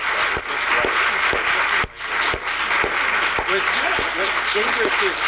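Audience applauding, with voices talking over the clapping and a regular tick about twice a second.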